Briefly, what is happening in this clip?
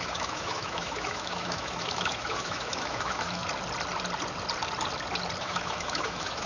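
Water trickling steadily into a koi pond, with a few short sharp sounds over it.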